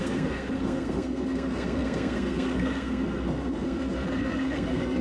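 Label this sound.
train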